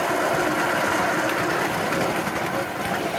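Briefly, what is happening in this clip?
Ride-on miniature train running steadily along the track, heard from on board: an engine-like drone with the rumble of the wheels on the rails.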